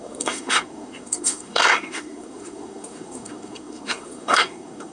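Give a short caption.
Kitchen knife cutting and scraping a whole coho salmon on a wooden cutting board while the fins and tail are trimmed off: irregular sharp knocks of the blade on the board with short scrapes between, over a faint steady hum.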